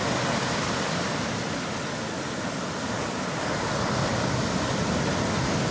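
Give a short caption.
Gentle sea waves breaking and washing up over a sandy shore with scattered rocks.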